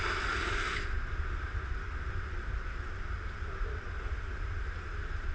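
High-pressure car wash wand spraying water with a steady hiss that cuts off suddenly about half a second in, as the trigger is released. A low rumble continues underneath.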